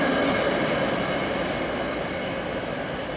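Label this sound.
passenger train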